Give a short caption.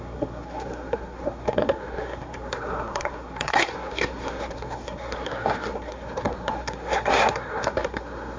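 Clear plastic clamshell package being handled and slid out of its box: irregular crackling, clicks and scrapes of the thin plastic.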